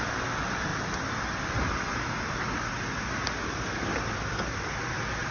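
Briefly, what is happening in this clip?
Steady low mechanical hum under constant background noise, with a few faint bumps.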